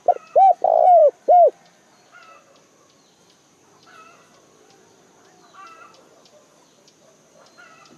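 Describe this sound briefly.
Spotted dove cooing.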